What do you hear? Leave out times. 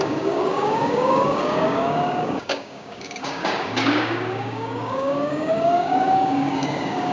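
Battery-electric drive motor of an Atlet Tempo PPL low-level order picker whining, its pitch rising and falling again and again as the truck speeds up and slows down.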